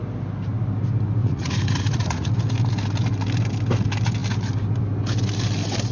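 Crinkling, crackling rustle of close handling noise, starting about one and a half seconds in with a brief break about five seconds in, over a steady low hum.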